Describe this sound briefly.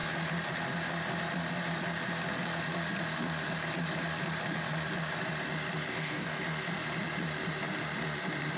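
Mercury 25XD two-stroke outboard motor running in a water test barrel with a buzzy, dirt-bike-like note.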